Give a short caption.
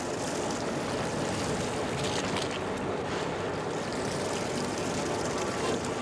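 Steady wash of wind and choppy waves alongside a fishing boat, with the boat's engine running underneath and wind buffeting the microphone.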